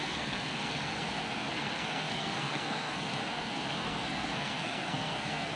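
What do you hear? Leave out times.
Steady rain falling, a constant even hiss with no let-up.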